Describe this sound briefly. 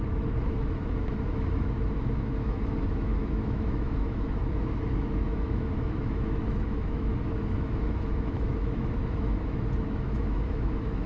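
Steady cabin drone of an Airbus A220-300's Pratt & Whitney PW1500G geared turbofans running at low power on the ground before takeoff, heard inside the cabin.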